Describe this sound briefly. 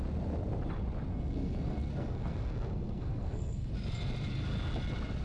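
Yamaha sport motorcycle's engine running steadily as the bike rides along a city road, heard from the rider's seat with loud low road and wind rumble on the microphone.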